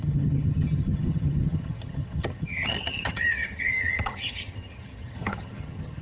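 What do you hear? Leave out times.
Small clicks and scrapes of multimeter probe tips and a pin being worked into a car air-flow sensor's wiring connector.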